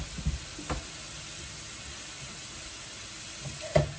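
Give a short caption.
Water running into a kitchen sink as dishes are washed, with a few short clinks and knocks of dishes and utensils being handled.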